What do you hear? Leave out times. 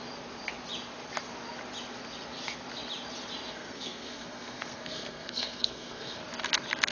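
Outdoor ambience: a steady low hum with small birds chirping in short, repeated high notes.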